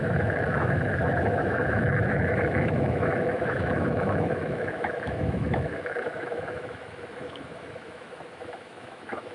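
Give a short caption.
Running noise from a moving vehicle.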